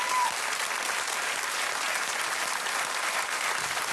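Studio audience applauding steadily, welcoming a guest onto the stage. There is one short high tone right at the start.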